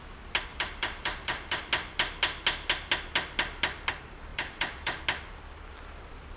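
Steel hammer giving about twenty light, even taps, roughly four a second with a brief pause partway through, on an old wheel bearing used as a driver. The taps are seating a new axle seal in a Ford 8.8 rear axle housing.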